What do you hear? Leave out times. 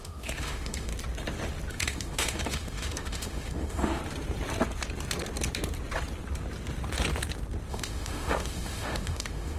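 Dry twigs and straw crackling and rustling as hands handle and break them, with irregular sharp snaps.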